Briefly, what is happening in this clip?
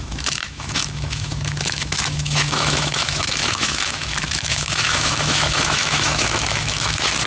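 Crinkling and rustling of plastic snack-cake wrappers as a troop of macaques grabs and handles them, with many small crackles and clicks.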